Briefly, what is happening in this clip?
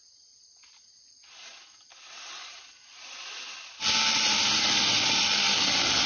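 Battery-powered mini chainsaw cutting through a green bamboo cane.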